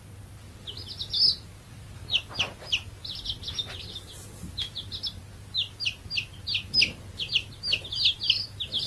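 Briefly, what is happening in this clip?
Day-old chicks peeping: many short, high peeps in quick runs with brief pauses.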